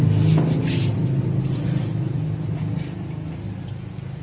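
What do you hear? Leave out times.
A metal spoon scraping and rubbing against a pan while stirring a thick mixture of sticky rice flour, coconut milk and brown sugar.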